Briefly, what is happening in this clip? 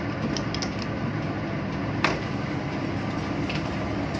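Steady machinery drone.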